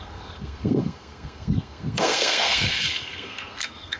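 A single .223 rifle shot about two seconds in, the report dying away over about a second. A few faint knocks and ticks come before and after it.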